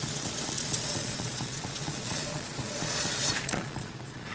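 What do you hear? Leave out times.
Hot oil sizzling faintly in a nonstick frying pan under an egg omelette.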